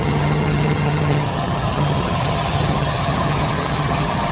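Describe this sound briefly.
Case IH tractor engine running steadily under load, powering a Brent grain cart's unloading auger as soybeans are unloaded into a semi trailer.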